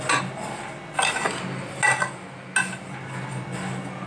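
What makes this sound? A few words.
spoon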